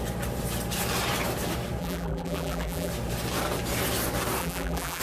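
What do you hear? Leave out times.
Rustling and rubbing of wrapping as a motorcycle helmet is unwrapped and pulled out of its bag.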